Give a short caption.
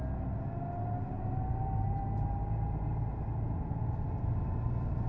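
Setra S 315 NF city bus driving, heard on board.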